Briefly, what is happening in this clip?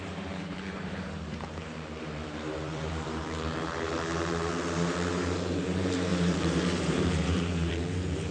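Speedway bikes' 500cc single-cylinder methanol engines racing in a four-rider heat.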